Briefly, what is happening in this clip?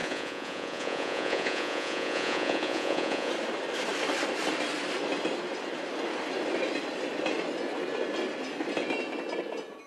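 Freight cars rolling past at close range: a steady, loud rumble and rattle of steel wheels on rail.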